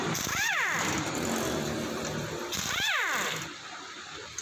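Pneumatic impact wrench spinning out the 10 mm gearbox-case bolts on a scooter. It fires twice, once about half a second in and again near three seconds. Each time the air motor whines up in pitch and falls away over a hiss of air.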